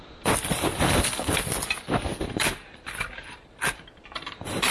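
A wooden rabbit pen frame being set down and pressed into snow: irregular crunching and rustling, with a few sharp knocks of wood.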